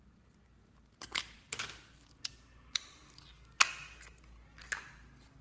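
Thin plastic slime tub crackling and clicking as it is squeezed and the slime is pried out of it: a run of sharp, irregular clicks starting about half a second in, the loudest near the middle.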